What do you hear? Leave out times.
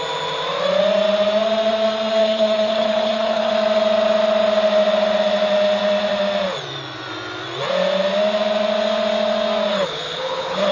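FPV quadcopter's electric motors and propellers whining, heard from the camera on board.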